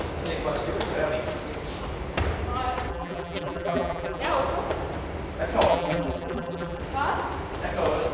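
A football being juggled and kicked, with a run of short thuds of the ball on foot and concrete floor, echoing in a bare concrete-walled room.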